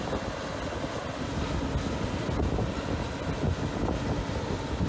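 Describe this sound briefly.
CLAAS Lexion 530 combine harvester running under load while cutting and threshing barley: a steady, loud mechanical drone of engine, header and threshing drum.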